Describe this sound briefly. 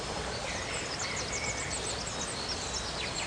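Many small birds chirping and twittering over a steady background hiss, with short repeated high trills throughout.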